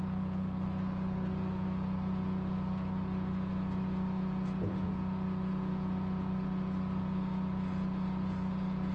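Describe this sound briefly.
Corley circle sawmill running at a steady drone, its power unit and spinning blade holding an even note throughout.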